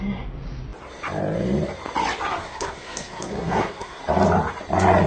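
A dog growling and grumbling in several short bursts while play-fighting with a cat, the bursts growing louder towards the end.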